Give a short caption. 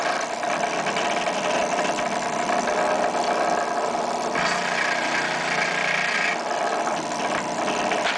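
Benchtop drill press motor running steadily, spinning a Possum Hollow Kwick Trim case trimmer as .223 brass cases are pushed up into the cutter.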